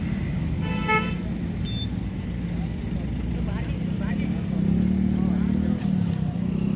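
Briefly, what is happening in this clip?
Road traffic passing.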